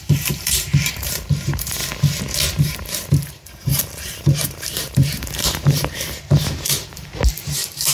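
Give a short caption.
A boti, the curved floor-mounted Bengali blade, slicing a chitol (humped featherback) through its scaly skin and flesh.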